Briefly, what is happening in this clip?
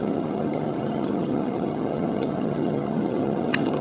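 Steady low rushing noise, like a fan or room hum, with a few short crisp ticks from fingers handling an adhesive nylon repair sheet and peeling its backing paper.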